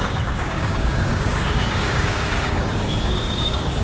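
Traffic noise of vehicle engines running around a bus station, a steady hum with an uneven low rumble underneath.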